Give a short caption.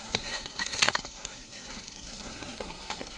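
Mountain bike riding down a dirt forest trail: tyres rolling over dirt and leaves.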